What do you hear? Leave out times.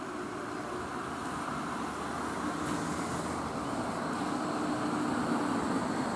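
Bombardier Flexity 2 tram approaching, its running noise and a steady low hum slowly growing louder as it nears.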